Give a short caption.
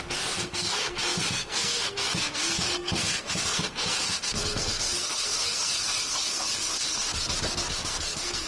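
Wet sanding of a primed motorcycle fairing by hand with 600-grit paper.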